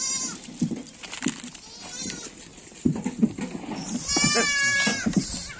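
Goats bleating: a short quavering bleat at the start, then a long, loud, high quavering bleat about four seconds in.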